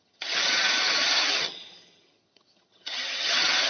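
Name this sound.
drill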